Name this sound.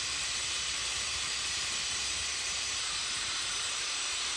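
reciprocating saw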